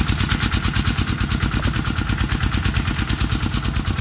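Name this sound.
tractor engine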